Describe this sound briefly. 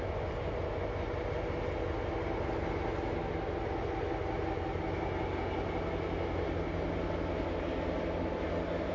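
NOHAB MY-class diesel-electric locomotive with its EMD two-stroke engine running steadily as it approaches at the head of a freight train, growing steadily louder.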